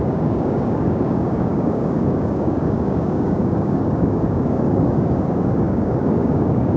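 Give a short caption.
Steady rushing of ocean surf breaking on a sand beach, with no engine or propeller tone in it.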